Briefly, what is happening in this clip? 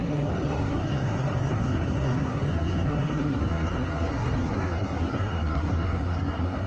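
Pakistan Railways diesel locomotive's engine idling steadily at a standstill, a deep, even hum that holds its pitch throughout.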